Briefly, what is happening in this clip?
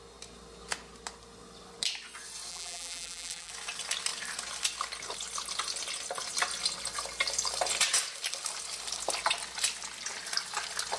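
Eggs frying in hot oil in a non-stick frying pan.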